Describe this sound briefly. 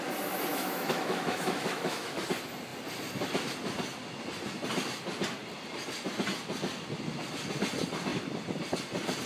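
EF66 electric locomotive hauling a container freight train past at close range.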